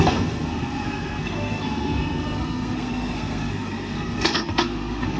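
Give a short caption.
JCB 3DX backhoe loader's diesel engine working under load as the backhoe digs and swings, with a whine that shifts in pitch.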